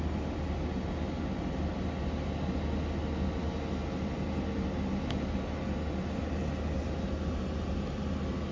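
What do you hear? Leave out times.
Airliner cabin noise heard from a window seat: a steady low drone and hum of the aircraft's engines and air systems.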